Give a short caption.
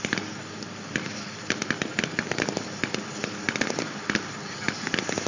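Super Puma helicopter's twin turboshaft engines and four-blade main rotor running, with a steady low hum.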